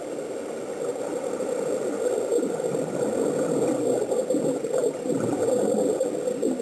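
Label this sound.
air bubbles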